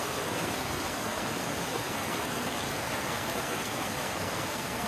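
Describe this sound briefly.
Creek water rushing steadily over rocks, a constant even hiss.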